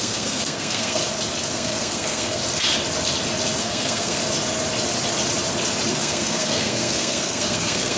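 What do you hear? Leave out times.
A few soft knocks and clicks.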